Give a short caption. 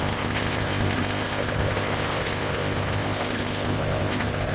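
A tractor engine running steadily, heard close from the driver's seat as it drives through floodwater.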